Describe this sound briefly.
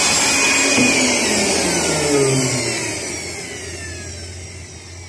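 High-speed electric motor of a handheld cleaning tool running at full speed while clearing dust from inside an air-conditioning unit. Its whine dips and climbs again several times.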